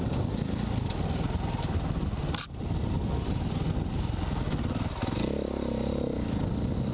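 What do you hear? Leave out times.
Dirt bike engine running while being ridden, the note rising and falling with the throttle.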